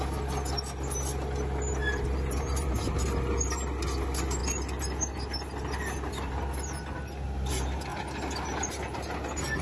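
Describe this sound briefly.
Diesel engines of heavy earthmoving machinery running steadily.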